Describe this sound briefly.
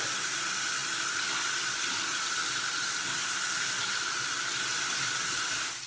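Water running steadily from a tap into a sink.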